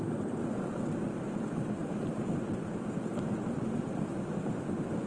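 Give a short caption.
Steady road, engine and wind noise inside a car's cabin while driving along a highway.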